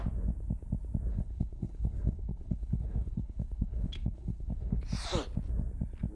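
Low, throbbing bass pulse of about five beats a second, a tense underscore, with a short whoosh about four and a half seconds in.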